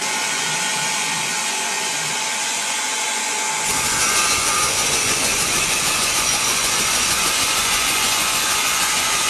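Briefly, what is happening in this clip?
Large horizontal band sawmill running through a big block of timber: a steady, dense hiss with a thin whine.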